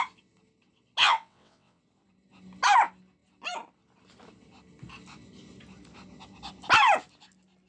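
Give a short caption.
Shih Tzu puppy barking: five short, high-pitched barks at irregular spacing.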